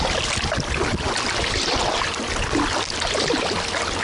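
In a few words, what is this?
kayak paddling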